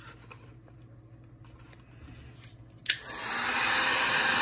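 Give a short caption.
A few scattered handling knocks and clicks over a low hum.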